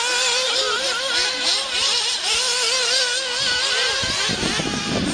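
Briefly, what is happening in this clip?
Several nitro RC buggies racing, their small high-revving engines overlapping and rising and falling in pitch as they accelerate and brake.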